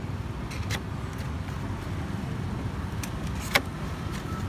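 Street traffic: a steady low rumble of vehicle engines, with a few light clicks and one sharp knock about three-quarters of the way through.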